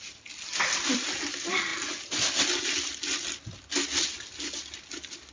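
Paper or plastic wrapping crinkling and rustling in irregular spells as a chocolate is taken out and unwrapped by hand.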